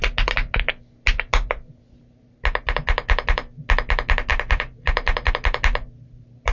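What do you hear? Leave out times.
Steady fast typing on a Leobog Hi75 mechanical keyboard with Nimbus linear switches and MDA-profile PBT keycaps: a dense stream of keystrokes, broken by a few short pauses.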